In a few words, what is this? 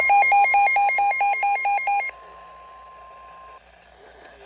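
weather radio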